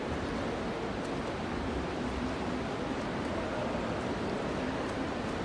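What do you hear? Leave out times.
Indoor swimming pool ambience: a steady wash of water noise from swimmers' freestyle strokes and the pool's water, with small splash ticks scattered throughout.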